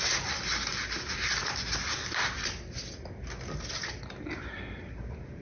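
Rustling and crinkling of packing material, plastic wrap and foam packing peanuts, as a hand clears them out of a wooden box frame, with one sharp click about two seconds in.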